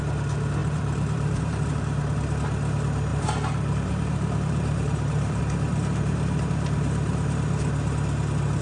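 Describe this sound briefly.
Rice harvester engine running steadily at a constant pitch, with a few faint clicks over it.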